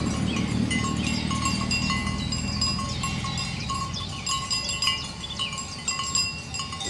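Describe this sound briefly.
Bells on a grazing flock of sheep and goats tinkling and jingling continuously as the animals move and feed, many small bells ringing at once.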